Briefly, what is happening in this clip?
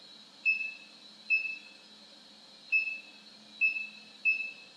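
Keypad beeper of an automatic wire stripping machine's computer controller giving about fifteen short, identical high beeps at uneven intervals, one for each key press as parameters are entered. A faint steady high hum runs underneath.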